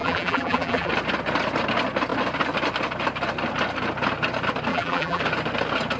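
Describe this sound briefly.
Old crawler tractor's engine running steadily with a rapid, even beat.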